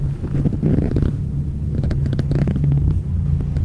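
A low steady hum in the room, with faint clicks and rustles of a handheld camera being moved.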